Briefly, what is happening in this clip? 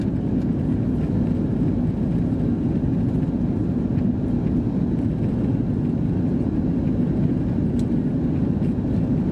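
Cabin noise inside an Airbus A330-300 in flight: a loud, even rumble of engines and airflow with a steady low hum in it, unchanging throughout.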